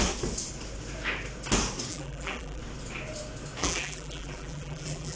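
Boxing gloves thudding into a heavy punching bag in irregular punches, with four or five hard hits and a few lighter ones.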